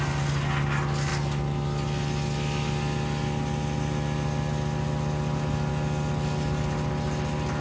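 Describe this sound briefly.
Petrol engine of a towable wood chipper running steadily at working speed, with repeated bursts of cracking and crunching as branches are fed in and chipped.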